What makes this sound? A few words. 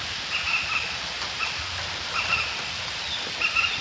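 parakeet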